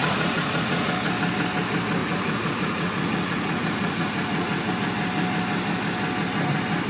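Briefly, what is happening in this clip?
A truck engine idling steadily.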